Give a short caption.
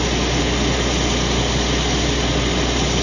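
Steady drone of a Claas combine harvester's engine and machinery running alongside a John Deere tractor as the combine unloads grain through its auger into the trailer.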